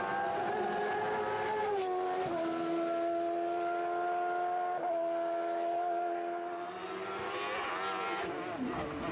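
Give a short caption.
Race car engine revving hard.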